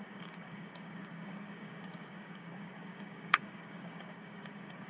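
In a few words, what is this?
computer mouse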